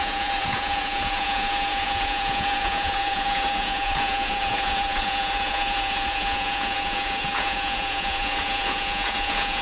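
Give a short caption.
A steady test tone a little under 1 kHz from a small speaker sealed under a plastic bag.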